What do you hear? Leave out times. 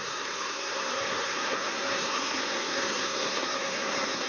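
Hoover FloorMate Edge hard-floor wet cleaner running continuously: its suction motor gives a steady rushing noise with a constant whine as it scrubs and sucks dirty water off a tile floor.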